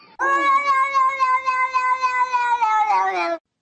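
A cat's long, loud yowl, starting about half a second in and held at one steady pitch for about three seconds, sagging slightly near the end before it cuts off suddenly.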